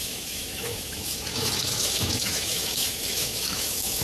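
Water running from a kitchen faucet into a stainless steel sink as it is rinsed, a steady hiss that cuts off suddenly near the end when the tap is turned off.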